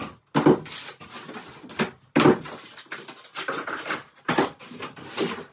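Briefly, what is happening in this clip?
Flat-pack furniture panels and cardboard packaging being handled: irregular knocks, scrapes and rustles as boards are lifted out of the carton and set down on the floor.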